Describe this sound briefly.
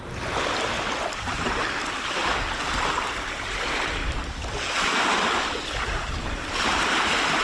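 Small waves washing onto the shore.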